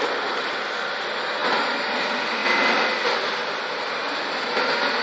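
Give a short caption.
Nissan Navara 4x4 engine running as the ute drives through a mud hole, tyres churning and splashing through wet sand.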